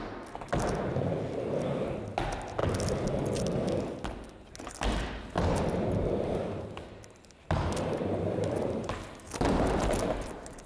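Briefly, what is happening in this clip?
Skateboard on a wooden mini ramp: again and again a sharp clack or thud as the board pops, strikes the metal coping or lands.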